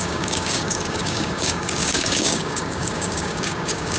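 Pieces of costume jewelry clinking and rattling as they are handled, with a scatter of light metallic clicks that gets busier around the middle.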